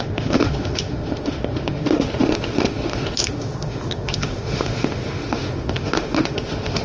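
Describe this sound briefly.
Close-miked wet chewing and biting of soft stewed meat eaten by hand, full of irregular mouth clicks and smacks.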